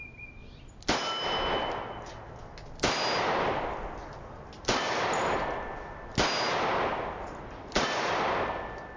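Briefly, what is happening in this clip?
Taurus Defender 605 small-frame revolver firing .38 Special +P 158-grain hard-cast loads.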